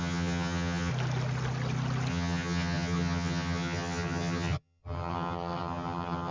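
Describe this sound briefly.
Small rocky mountain stream running steadily over a shallow riffle.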